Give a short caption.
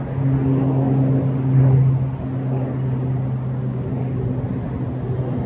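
A steady low machine hum holding one pitch, with a rough rumble of wind on the microphone underneath.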